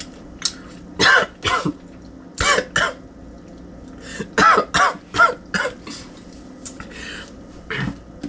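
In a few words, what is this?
cough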